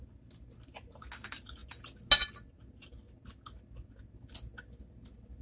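A person biting and chewing food close to the microphone. There are a few crisp crunches, the loudest about two and a half seconds in, among small clicks and wet mouth sounds.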